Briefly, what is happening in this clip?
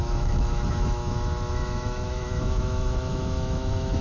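Sport motorcycle engine accelerating away through the gears.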